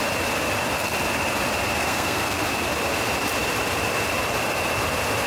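Shallow rocky stream rushing steadily over boulders and stones, with a steady high-pitched tone running under the water noise.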